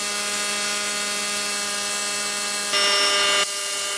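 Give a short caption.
A compact wood router whining steadily as it trims a board edge.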